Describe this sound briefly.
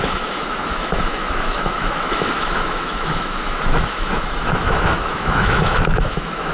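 Fast, shallow creek water rushing over rocks close to the microphone, a steady wash of noise. A few sudden splashes or knocks cut through it.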